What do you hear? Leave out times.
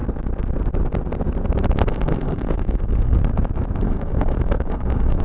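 Road and wind noise of a car driving at highway speed, picked up by a dashcam inside the car: a loud, steady low rumble with many small crackles through it.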